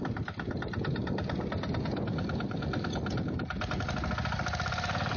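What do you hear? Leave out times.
Mini walk-behind tiller's engine running steadily while the machine pulls a plough.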